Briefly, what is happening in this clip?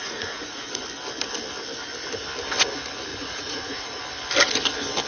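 G scale model train running along the garden track: a steady whine of the electric motor and gears, with wheels clattering on the rails.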